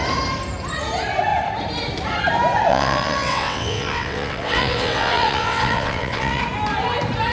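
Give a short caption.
Wheelchair basketball players' voices calling out across a gym, echoing in the hall, with a basketball bouncing on the hardwood floor.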